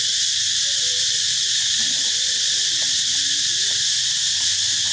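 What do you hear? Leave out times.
Loud, steady chorus of insects buzzing without a break.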